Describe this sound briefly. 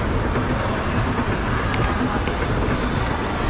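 Moving escalator running with a steady low rumble while being ridden.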